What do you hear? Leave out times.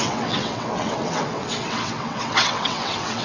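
A macaque walking over dry leaf litter: light rustling and crackling of the leaves underfoot.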